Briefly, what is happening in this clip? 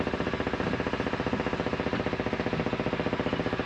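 Boat engine running steadily at an even pitch, with a rapid, regular pulse.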